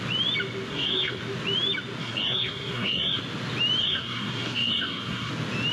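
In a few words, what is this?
eaglet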